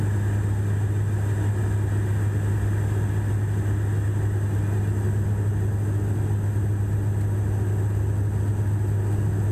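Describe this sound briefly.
Steady drone of a Bombardier Q400 turboprop's engines and propellers inside the cabin: a loud, even hum with a strong deep tone, on approach with the landing gear down.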